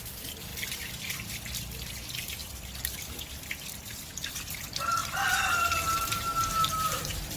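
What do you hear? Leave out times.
Water from a garden hose splashing and trickling over a wet dog's coat and onto concrete as the dog is bathed.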